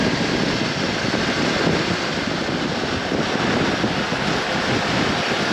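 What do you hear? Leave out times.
Riding a Hero Xpulse 200 4V motorcycle: wind buffeting the microphone over the running engine and road noise, a steady rumble.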